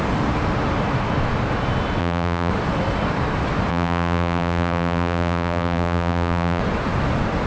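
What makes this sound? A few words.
traffic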